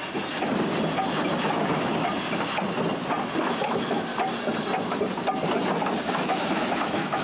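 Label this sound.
steam locomotive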